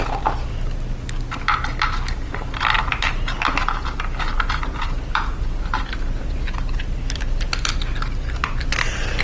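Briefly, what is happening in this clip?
Small dog licking peanut butter from a plastic bowl.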